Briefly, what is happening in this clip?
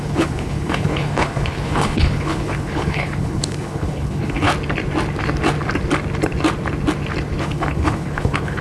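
Close-up eating sounds: crunchy bites and chewing of crisp fried dim sum.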